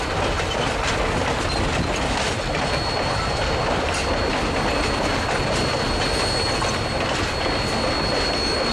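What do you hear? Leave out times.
Passenger train cars rolling past at speed, wheels clattering over the rail joints.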